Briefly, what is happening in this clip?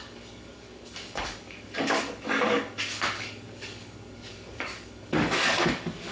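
Clinks, knocks and scrapes of a metal stain can and other items being handled and set down, coming in irregular bursts.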